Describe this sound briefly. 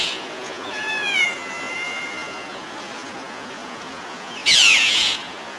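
Tabby cat meowing.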